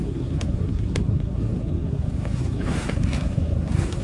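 Footsteps through cut leaves and undergrowth, with a few sharp ticks and leaf rustling, over a low steady rumble.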